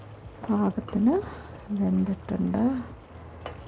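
A woman speaking a few short phrases, over the quieter sound of a steel ladle stirring a thick curry in a pan.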